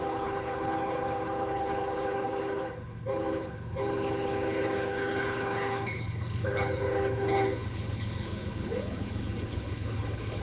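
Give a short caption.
Grade-crossing bell ringing while a CSX GE ES44DC diesel locomotive rumbles closer.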